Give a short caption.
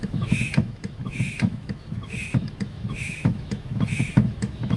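Four-cylinder common-rail diesel engine of a Mercedes Vito 115 CDI running, heard close up under the vehicle.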